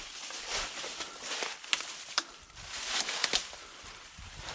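Footsteps crunching through dry leaves and brush, with twigs snapping in irregular sharp cracks, a few louder ones in the middle.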